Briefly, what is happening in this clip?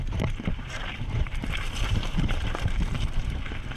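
Mountain bike descending a rocky trail: tyres rolling over loose gravel and the bike rattling, with frequent knocks over bumps, under a steady rumble of wind on the microphone.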